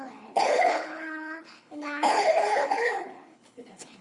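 A young girl singing in a loud, belting voice: a held note, then two loud, raspy phrases with a shorter held note between them.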